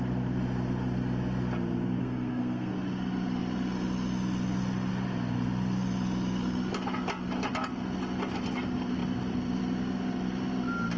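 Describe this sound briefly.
John Deere 17G mini excavator's diesel engine running steadily, its pitch shifting as the hydraulics are worked.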